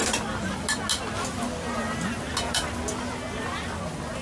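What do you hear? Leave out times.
A metal utensil stirring and clanking in a pan of frying food on a street-food stall's gas burner. About eight sharp clanks come at uneven intervals, some in quick pairs, over a steady low hum.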